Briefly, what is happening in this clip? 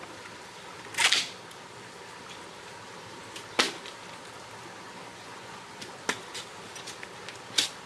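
Machete chopping and knocking on bamboo: irregular sharp cracks, some in quick runs, over the steady rush of a stream.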